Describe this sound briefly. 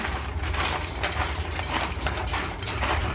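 Hands stirring dry dog kibble in a stainless steel bowl: the pellets rattle and click against each other and the metal in a continuous, irregular patter.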